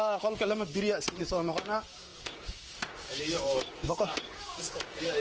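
Repeated sharp blows struck into a pile of dry straw, irregular, about two a second, with a man's voice between them.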